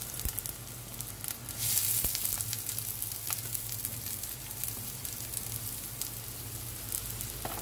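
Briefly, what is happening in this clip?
Chopped onions sizzling as they fry in hot oil in a stainless steel pan and are stirred, with light clicks and scrapes of the spoon against the pan.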